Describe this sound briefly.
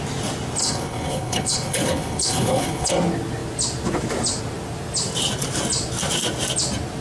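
Small birds chirping in short repeated calls, with a few sharp metal clinks and knocks as a gloved hand works the hinged cooking grate of a charcoal kettle grill.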